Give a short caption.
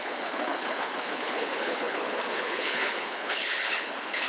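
Autorack freight cars rolling past: a steady roar of steel wheels on rail, broken by scattered sharp clanks and rattles.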